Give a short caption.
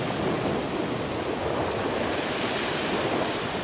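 Surf breaking and washing up onto a pebble beach, a continuous rushing sound, with wind buffeting the microphone.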